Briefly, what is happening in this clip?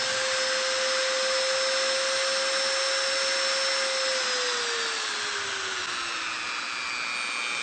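Grizzly T10745 variable-speed detail belt sander running free with no workpiece, a steady motor whine.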